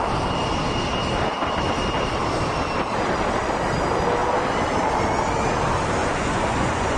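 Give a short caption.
Jet aircraft engines running on a carrier flight deck.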